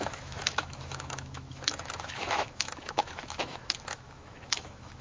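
Airsoft fire: an irregular run of sharp snaps and cracks as BBs are fired and strike the dirt around the player's position, thinning out near the end.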